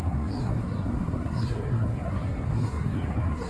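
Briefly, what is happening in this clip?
Steady low outdoor rumble.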